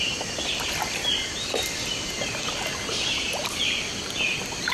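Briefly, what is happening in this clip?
Tropical outdoor ambience: many short bird chirps and calls over a steady high insect drone.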